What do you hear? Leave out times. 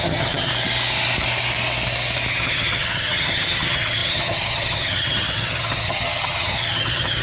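Steam iron on its steam setting hissing steadily as steam is blown onto a pinned crochet doily to block it and relax the fibres.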